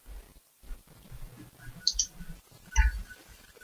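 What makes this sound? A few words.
computer mouse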